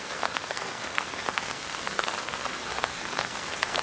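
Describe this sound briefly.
Steady rain falling, a dense patter of drops on a surface over an even hiss.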